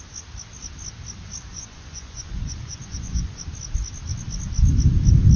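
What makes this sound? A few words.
cricket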